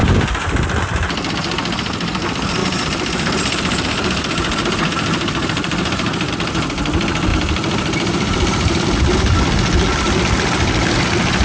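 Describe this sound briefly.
Horse-drawn, ground-driven sickle-bar hay mowers at work: the reciprocating knife and gearing make a steady mechanical clatter as the cutter bar cuts standing hay.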